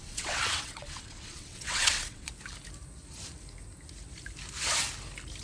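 Water splashing and sloshing in short bursts, about five in all, as a push net full of small fish and shrimp is handled in shallow water, over a low steady rumble.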